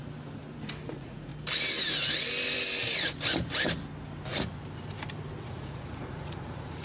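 Cordless drill driving a screw through a water heater's mounting flange into the sidewall: one run of about a second and a half with the motor whine dipping, rising and then holding, followed by three short trigger bursts.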